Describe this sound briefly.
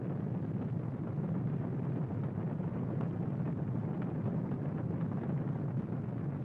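Space Shuttle launch roar.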